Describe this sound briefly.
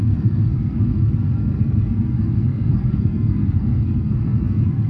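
Steady low rumble of engine and airflow noise inside the cabin of a Boeing 777-300ER on approach with its flaps extended, heard from a window seat behind the wing. The twin GE90 engines are running.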